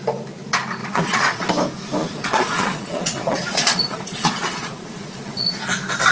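Light scattered knocks, clicks and rustles of small children moving about on the floor and handling toys, with a couple of brief high squeaks.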